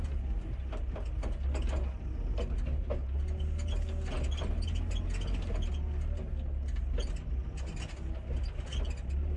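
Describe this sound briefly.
Excavator's diesel engine running steadily under load, with the hydraulics whining up and down in pitch as the arm swings and lowers the bucket. Scattered clanks and knocks come from the arm and bucket linkage.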